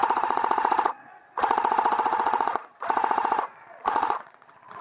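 Airsoft electric rifle firing on full auto in four bursts of rapid, even clicking with a steady whine under them, the last burst short.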